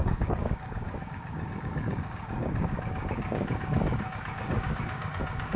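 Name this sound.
tractor engine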